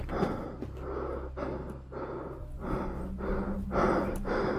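A person breathing heavily and fast, about two breaths a second, growing louder toward the end, over a low steady hum.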